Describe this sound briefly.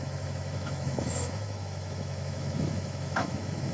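Hitachi mini excavator's diesel engine running steadily while the arm and bucket are worked.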